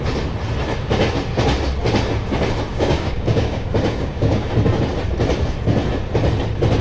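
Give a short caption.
Track sound of a moving LHB passenger coach, heard at its open window: a steady wheel-on-rail rumble with a dense, rapid clatter of the wheels over rail joints.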